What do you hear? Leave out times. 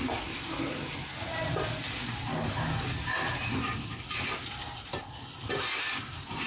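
A tadka of hot ghee with cumin and fried garlic is poured over cooked chana dal and bitter gourd in a pan and sizzles.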